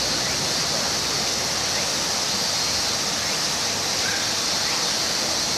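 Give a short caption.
Steady, unbroken, high-pitched drone of a summer insect chorus.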